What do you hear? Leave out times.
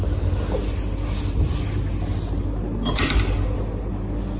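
Household handling noises over a steady low hum.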